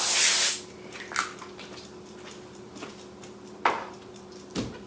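Avocado oil spray hissing onto parchment paper, cutting off just under a second in. After that a few faint, short knocks.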